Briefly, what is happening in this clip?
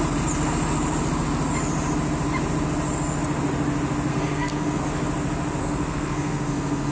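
Diesel engine of heavy quarry machinery running steadily with a low hum, slowly growing a little quieter.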